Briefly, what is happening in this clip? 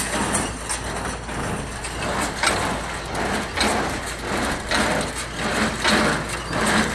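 Oliver small square baler running off a tractor's power take-off at slow speed, knocking in an even rhythm over the steady tractor engine as it packs loose hay.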